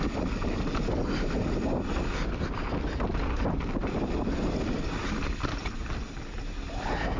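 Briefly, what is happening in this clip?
Mountain bike rolling fast along a dirt trail: steady rumble of the tyres on the dirt with rattling and clattering from the bike, and wind buffeting the microphone.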